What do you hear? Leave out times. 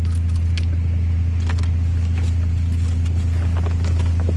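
A steady low mechanical hum, with scattered sharp clicks and ticks on top.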